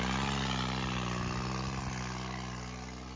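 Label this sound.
tractor engine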